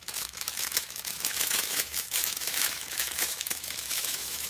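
Tissue paper crinkling and rustling as hands handle and unfold it, an irregular run of small crackles.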